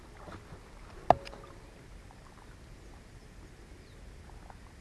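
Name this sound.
snap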